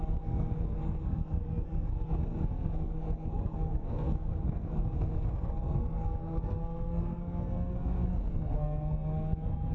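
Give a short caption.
Motorcycle engine running steadily at road speed under a rush of wind noise.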